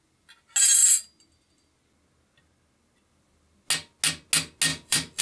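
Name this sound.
hammer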